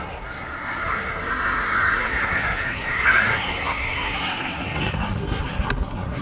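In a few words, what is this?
wind noise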